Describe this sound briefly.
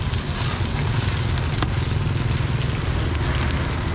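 Busy street-market ambience: a steady low rumble, like motor traffic, under a constant hiss.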